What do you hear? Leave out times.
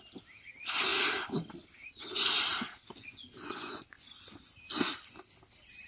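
Latex balloons being blown up by mouth: a run of breathy puffs of air into the balloons, with short pauses for breath between them.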